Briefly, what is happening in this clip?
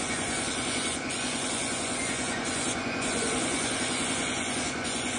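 Gravity-feed compressed-air spray gun spraying finishing primer onto a motorcycle fuel tank: a steady hiss of air and atomised paint.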